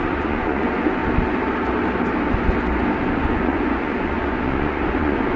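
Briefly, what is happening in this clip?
Steady background rumble and hiss with a few faint clicks.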